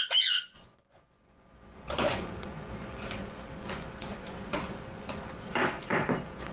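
Indian ringneck parakeet giving three quick harsh squawks, then a run of light clicks and clatters as it rummages among plastic toys in a basket, the sharpest knocks coming a little over five seconds in.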